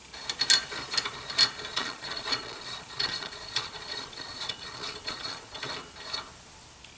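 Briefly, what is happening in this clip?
Socket ratchet clicking in short strokes as it turns the forcing screw of a bearing puller, drawing a main bearing off a Motobecane AV7 moped crankshaft.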